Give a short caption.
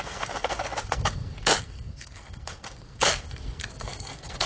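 Gritty potting soil trickling and rattling into a small pot around a succulent.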